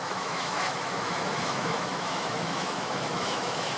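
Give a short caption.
Heavy storm surf breaking on a rocky shore: a continuous rushing noise that swells and eases, with strong wind blowing across the microphone.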